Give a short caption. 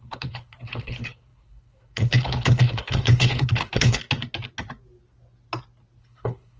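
Typing on a computer keyboard.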